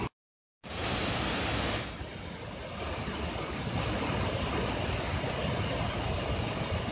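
Water pouring over a low concrete dam spillway and churning below it: a steady, even rush. It is broken by a half-second of silence less than half a second in.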